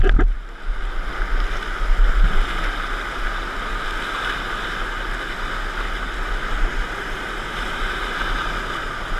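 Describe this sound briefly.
Whitewater rapid rushing steadily around a kayak running through it.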